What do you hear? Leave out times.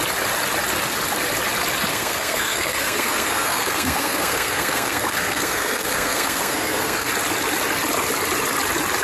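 Mountain-fed stream running steadily, an even rush of flowing water.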